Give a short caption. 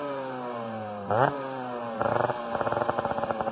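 Two-stroke Vespa scooter engine with a 144 cc Quattrini kit, standing still and still a bit cold, blipped sharply about a dozen times.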